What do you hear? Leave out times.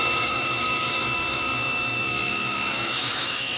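SawStop table saw with a 40-tooth Whiteside Plus carbide blade ripping thick 8/4 walnut, running at a steady whine with the cutting noise on top.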